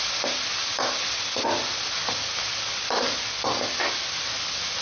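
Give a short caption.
Sliced onions sizzling in hot oil in a kadai while a steel spoon stirs them, clinking and scraping against the pan at irregular intervals.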